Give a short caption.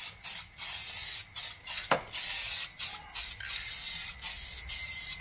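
Aerosol spray-paint can hissing in many short bursts with brief gaps between them.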